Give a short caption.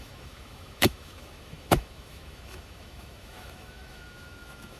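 Scattered sharp clicks and snaps at irregular intervals over a quiet background.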